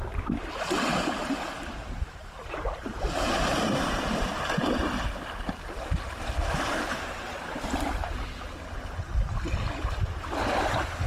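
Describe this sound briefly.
Small waves washing onto a sandy shore, swelling and fading several times, with wind rumbling on the microphone.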